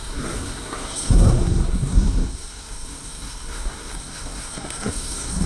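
Freight train of tank cars rolling past, a steady low rumble with scattered clicks from the wheels and couplers and a heavier thud about a second in.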